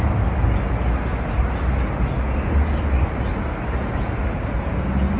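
Outdoor background noise: a steady low rumble under an even hiss, with no distinct events.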